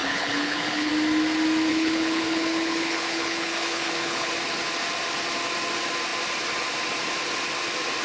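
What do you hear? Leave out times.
Chicago Electric 10-inch, 15-amp table saw switched on for its first test run, running free with no wood.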